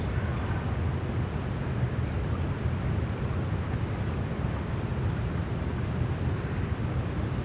Miur Wood hikers 2, California
morning hikers in Miur Wood
Marin, California, United States of America